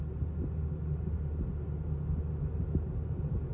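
Steady low rumble of a car on the move, heard from inside the cabin.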